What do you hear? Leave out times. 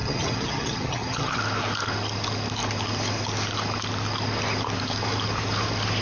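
Steady low hum with scattered faint clicks and small crunches, as of footsteps on gritty pavement and handling of a handheld camcorder.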